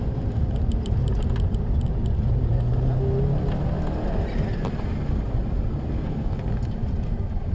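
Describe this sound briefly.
A rally car's engine heard from inside the cabin, driven hard, with the revs climbing through the gears several times. Heavy road and tyre rumble and a few sharp rattling clicks run under it.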